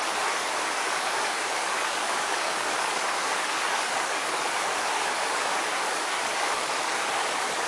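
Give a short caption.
Waterfall: water falling and splashing in a steady, unbroken rush with no change in level.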